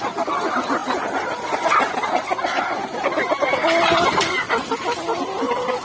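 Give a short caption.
A flock of Kadaknath chickens clucking, many birds calling over one another without a break.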